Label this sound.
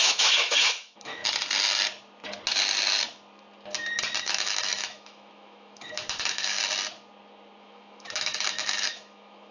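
MIG welder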